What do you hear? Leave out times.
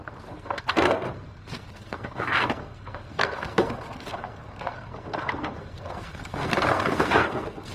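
Hands rummaging through a bag of plastic goose decoys.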